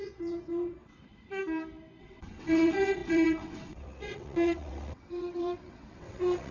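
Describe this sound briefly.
Class 195 diesel multiple unit two-tone horns sounding a rapid series of short blasts, alternating between a higher and a lower note, repeated over several trains.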